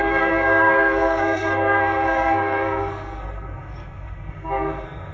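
Freight locomotive air horn sounding a long blast of about four seconds, then a short blast a second and a half later, over the steady low rumble of the passing train. This long-then-short pattern is typical of the grade-crossing warning signal.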